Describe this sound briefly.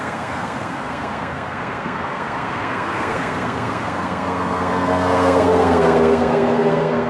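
Road traffic: cars passing in slow waves of tyre and engine noise.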